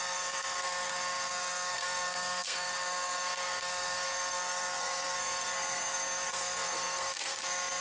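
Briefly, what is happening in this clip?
Electric heat gun running steadily, its fan motor giving a constant whine. A few sharp clicks and taps from handling the vinyl-wrapped grille.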